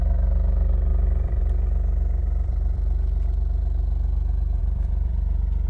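Alfa Romeo Giulia Quadrifoglio's 2.9-litre twin-turbo V6 idling at the quad exhaust tips: a loud, low, steady exhaust note with an even pulse.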